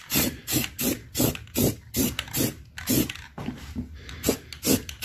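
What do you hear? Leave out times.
Rust-Oleum aerosol spray paint can spraying.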